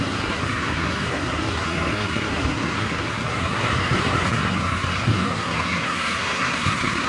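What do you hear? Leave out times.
Diesel tractor engines running steadily under load, pulling mounted ploughs.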